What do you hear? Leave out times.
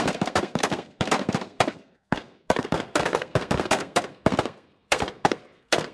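Several rifles firing together along a firing line. Rapid, overlapping shots come in long strings separated by short pauses, with scattered single shots in between.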